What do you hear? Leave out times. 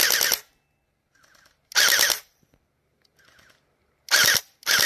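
YaGee DGR-LEI electric gel blaster firing on full auto in six short bursts of a few rapid shots each.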